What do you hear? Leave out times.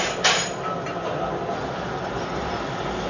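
Gear hobbing machine running, its hob cutting teeth into a helical gear blank: a steady mechanical drone with a faint high tone.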